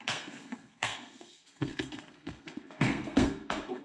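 Clear plastic compartment boxes of fishing flies being handled, stacked and set down on a table: a string of separate sharp plastic clicks and knocks, the loudest about three seconds in.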